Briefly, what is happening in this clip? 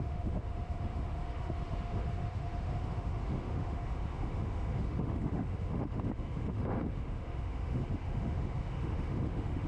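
Steady low rumble of a vehicle in motion.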